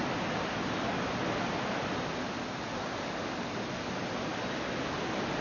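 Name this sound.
weir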